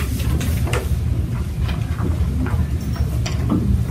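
Light, irregular taps and clicks of children's pencils and crayons on desks, about ten in four seconds, over a steady low room hum.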